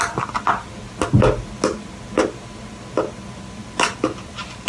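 Irregular sharp taps and clicks, about a dozen, from hands handling a plastic honey bottle close to the microphone.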